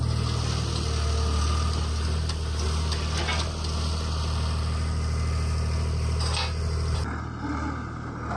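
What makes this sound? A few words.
engine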